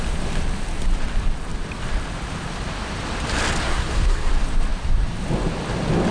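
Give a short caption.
Heavy thunderstorm rain pouring down and splashing on the ground and road, a dense steady hiss.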